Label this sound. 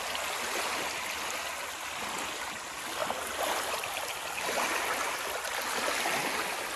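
lake waves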